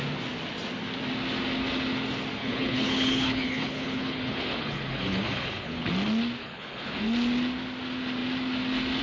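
A motor vehicle's engine running under load at a steady pitch for several seconds, then easing off and revving up again in two rising sweeps, over a steady hiss.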